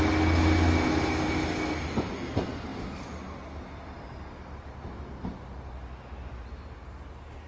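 Class 153 diesel railcar's Cummins engine running as the single-car train pulls away. The engine note drops about half a second in and then fades steadily as the unit draws into the distance, with a few faint clicks along the way.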